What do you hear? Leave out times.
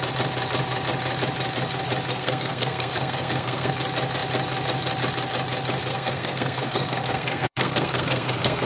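CNY portable embroidery machine stitching a design with its cover off, on a test run after servicing: its needle and freshly sanded rotary hook make a fast, steady stitching rhythm.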